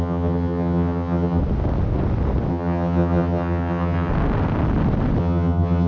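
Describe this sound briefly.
Freefall wind buffeting a skydiver's camera microphone: a loud, steady rush, heaviest in the low range.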